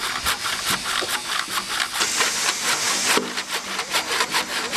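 Handsaw cutting through a thick keel timber by hand in fast, even back-and-forth strokes, finishing a joint cut in the corner a circular saw could not reach.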